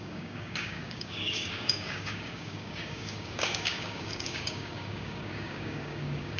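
Cats and kittens eating dry kibble from a plastic tray: scattered sharp clicks and crunches of kibble pieces, the loudest about one and a half seconds in and a quick run of them around four to five seconds.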